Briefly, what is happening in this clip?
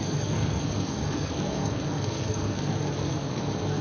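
Eggplant slices frying in freshly poured oil in a stainless steel pan: a steady sizzle.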